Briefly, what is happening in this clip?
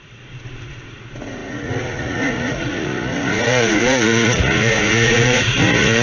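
KTM 300 two-stroke dirt bike engine revving up and down as it is ridden through tight wooded singletrack.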